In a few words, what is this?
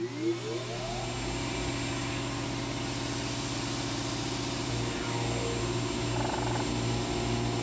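electric motor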